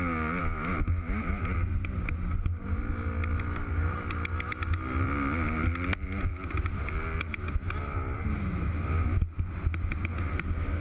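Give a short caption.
Motocross dirt bike engine heard from a helmet-mounted camera, revving up and falling back again and again as the rider works through the gears, with wind buffeting and knocks from the rough track on the mic.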